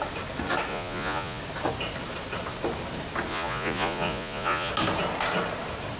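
Scattered light clicks and taps from the tip of a corded plastic welding iron working against the plastic mounting tab of a car headlight housing as it melts the plastic, with the loudest tap about four and a half seconds in.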